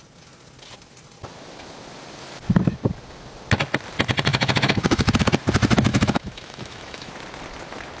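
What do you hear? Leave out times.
A series of separate handwork and cookware sounds: short knocks and clicks.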